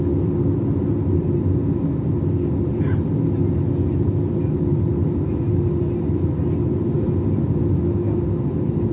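Steady cabin noise inside an Airbus A321-200 airliner in flight: a low rumble of the engines and rushing air with a steady hum of a few tones over it.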